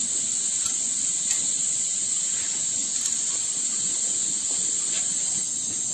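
Gas-oxygen sealing burners of an ampoule filling and sealing machine hissing steadily, with a few faint clicks, the sharpest near the end.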